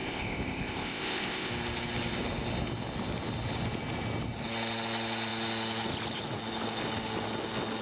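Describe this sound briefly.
Small step-through moped engine running while under way, with heavy wind buffeting on the microphone.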